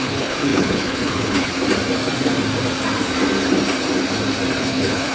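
Radio-controlled construction machines working: a steady mechanical whine with clattering and scattered sharp clicks.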